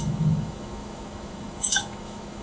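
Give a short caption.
A computer mouse clicking.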